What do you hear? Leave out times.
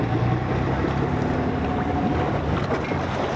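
A motor running steadily under wind on the microphone, with water churning around a boat's hull as it comes off its trailer at a ramp.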